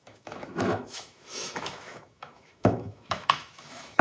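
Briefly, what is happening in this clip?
Cardstock and tools being handled on a paper trimmer: a series of short scrapes and rubs with a couple of sharp clicks.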